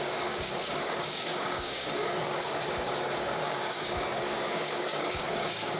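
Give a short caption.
Electric wood jointer running steadily, its cutterhead planing the edges of pine boards as they are pushed across the bed.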